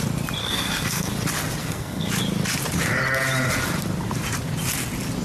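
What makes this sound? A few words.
sheep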